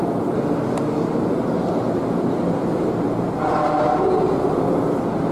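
Steady background hum of a large room with indistinct voices, one of them coming up a little about three and a half seconds in.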